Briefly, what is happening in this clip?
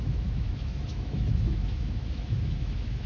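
Steady rain falling, over a low rumble of thunder that swells and fades.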